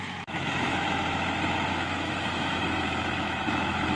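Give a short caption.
Al-Ghazi farm tractor's diesel engine running steadily under load as it pulls a rotavator through the soil.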